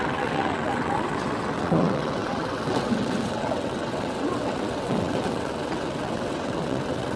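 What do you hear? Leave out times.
Outdoor city street ambience: indistinct chatter of passers-by over traffic noise, with a few brief knocks and clatters.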